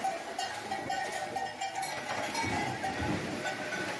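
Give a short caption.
Cattle splashing and plunging through the water of a cattle dip tank, with a dense clatter of knocks and splashes.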